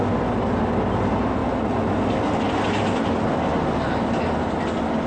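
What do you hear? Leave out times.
City bus in motion heard from inside the passenger cabin: engine hum and road noise, steady throughout.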